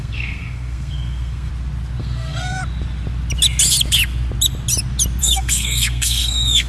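High-pitched squeaky animal calls, faint and scattered at first. From about halfway in they come as a rapid series of loud calls, each arching up and down in pitch, over a steady low rumble.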